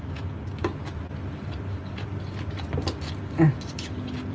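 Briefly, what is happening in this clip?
Light scattered clicks of chopsticks against a plate as cucumber slices are picked up, with soft chewing over a low steady hum.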